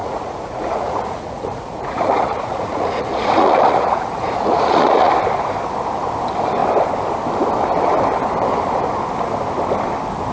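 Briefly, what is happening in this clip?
Small waves lapping and sloshing against the shore in irregular surges, a few louder than the rest.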